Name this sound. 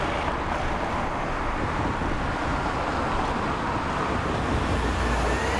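crossing bell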